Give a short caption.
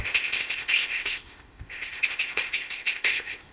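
Felt-tip alcohol marker rubbing over vellum in quick back-and-forth colouring strokes, in four runs with short pauses between them.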